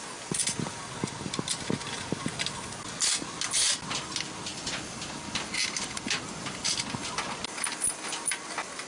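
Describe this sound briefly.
Scattered metallic clinks and taps of hand tools and bolts on a motorcycle frame during reassembly.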